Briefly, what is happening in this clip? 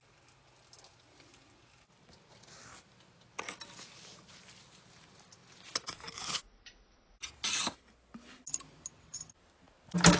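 Hands and tools working on under-sink PVC drain fittings and a garbage disposal mount: scattered clicks, knocks and scrapes.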